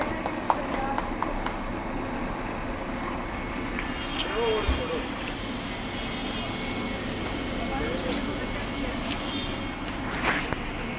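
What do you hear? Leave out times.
Continuous band sealer running.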